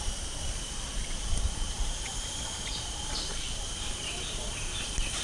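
Wind buffeting the microphone over a steady high chirring of insects, with one sharp click about four and a half seconds in.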